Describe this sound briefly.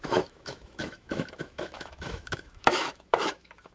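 Sharp clicks, knocks and scrapes of outdoor food preparation: a large knife cutting through a potato against a wooden stump, and metal tongs and a wire grill rack being handled over a metal sheet of coals.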